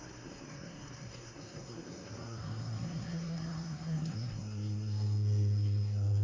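Crickets chirring steadily in the night, with a low steady hum underneath that grows louder about two-thirds of the way through.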